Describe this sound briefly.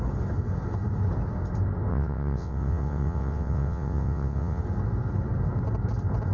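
Steady running noise of a moving train heard from the driver's cab, a continuous rumble with a constant low hum.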